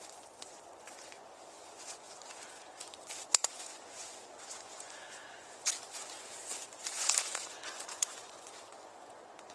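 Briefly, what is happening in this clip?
Footsteps crunching in snow with brush and clothing rustle, in irregular clusters of sharp crunches and pauses between.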